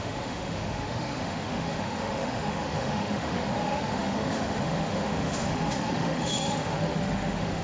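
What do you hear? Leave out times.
Serbian Railways class 441 electric locomotive running light past: a steady electric hum over the rumble of its wheels on the rails.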